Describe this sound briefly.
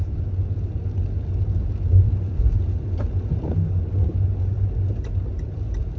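Steady low rumble of a car driving on wet streets, heard from inside the cabin: engine and tyre road noise, with a few faint brief knocks.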